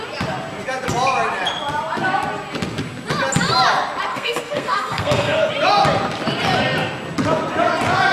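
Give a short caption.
Basketball bouncing on a hardwood gym floor during play, with many short knocks over constant talking and shouting voices that echo around the hall.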